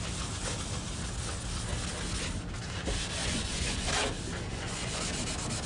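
Scotch-Brite abrasive pad scrubbed back and forth over a steel handsaw blade, rubbing off Perma Blue bluing to bring out the etch; a steady run of hissy rubbing strokes that come quicker near the end.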